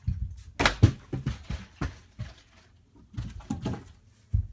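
A partly water-filled plastic soda bottle, flipped into the air, landing on a tile floor and bouncing with a quick run of knocks, loudest about a second in. Further scattered thuds and knocks follow.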